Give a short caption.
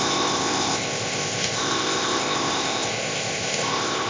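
Airbrush spraying paint on compressed air.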